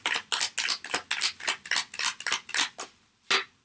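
A deck of tarot cards being shuffled by hand: a quick, even run of card flicks, about six a second, that stops about three seconds in, followed by one more sharp card snap.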